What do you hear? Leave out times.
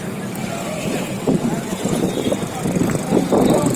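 Busy street noise: a motor vehicle's engine running steadily under people talking in the crowd.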